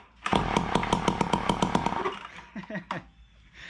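Ryobi SS30 string trimmer's two-stroke engine, run with no muffler, pull-started and firing in a rapid string of sharp pops, about ten a second, for under two seconds, then sputtering out about three seconds in. The engine, just freed from a seized piston, fires, so it still has compression.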